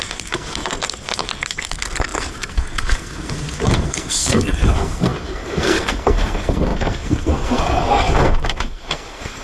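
Climbing into a truck cab: a run of clicks, knocks and rustles as the cab door is handled and he steps up inside, with the loudest knock near the end, fitting the cab door shutting.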